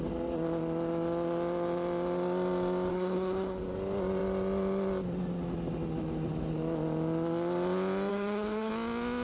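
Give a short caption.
Motorcycle engine running under way, its pitch rising and falling as the throttle opens and closes through bends.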